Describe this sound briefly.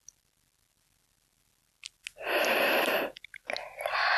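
A woman breathing softly right at the ear on a binaural dummy-head recording.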